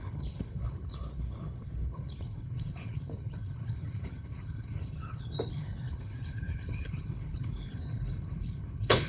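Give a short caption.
Steel hammer driving nails into wooden poles.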